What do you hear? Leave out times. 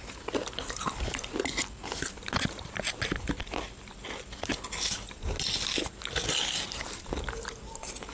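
Close-miked eating of ice cream: chewing and wet mouth sounds with many sharp crisp clicks, mixed with a metal spoon scraping and clinking on a metal plate.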